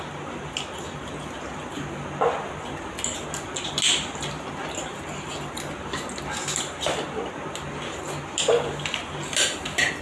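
Close-up eating sounds of two people eating rice and curry by hand: irregular short wet mouth smacks and chewing, about one every second, with fingers mixing rice on steel plates.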